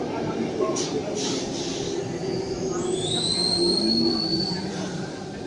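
Sydney Trains Tangara electric train running along an underground station platform, a steady rumble of wheels on rail. About two and a half seconds in, a high whine rises and then holds for about two seconds before fading.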